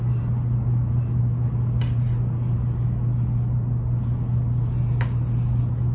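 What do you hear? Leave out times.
Soft scratchy strokes of a wide brush dabbing black marking mix onto a glazed ceramic teapot, over a steady low hum.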